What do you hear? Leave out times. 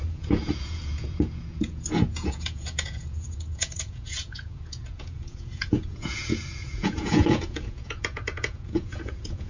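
Scattered small clicks and taps of hand tools and small parts being handled while an RC buggy's slipper clutch and bearing are fitted, with a few louder knocks.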